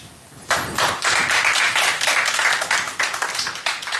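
Audience applauding: many hands clapping, starting about a second in, thinning out toward the end, then cut off suddenly.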